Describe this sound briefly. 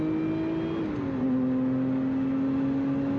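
Lotus Emira's supercharged 3.5-litre V6 under full-throttle acceleration through a six-speed manual, heard from inside the cabin.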